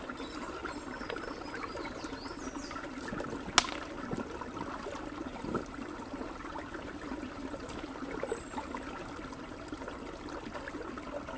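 Small shallow forest stream trickling and bubbling over stones, steady throughout. One sharp click stands out about three and a half seconds in.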